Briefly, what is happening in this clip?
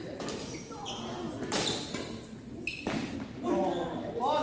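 Badminton rally: sharp hits of rackets on the shuttlecock, with short squeaks of shoes on the court floor and people's voices around the court.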